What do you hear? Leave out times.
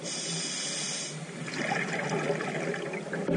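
Scuba diver breathing through a regulator underwater.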